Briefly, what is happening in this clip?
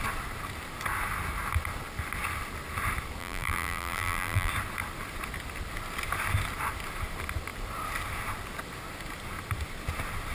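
Skis sliding over snow, an uneven hissing scrape that swells and fades with the turns, with low wind rumble on the microphone and occasional sharp clicks.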